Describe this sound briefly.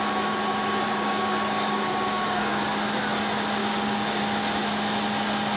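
Poreba TR135 engine lathe running under power: the spindle, chuck and headstock gearing give a steady mechanical hum with whines.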